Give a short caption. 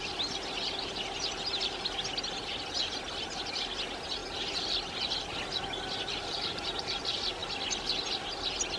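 European goldfinches twittering: a continuous chatter of many short, high calls.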